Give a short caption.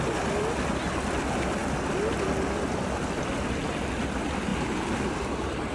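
A steady rushing noise, like running water, with faint voices in the background.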